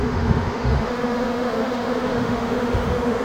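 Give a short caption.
A colony of honey bees buzzing in a steady, dense hum on an opened wooden hive box.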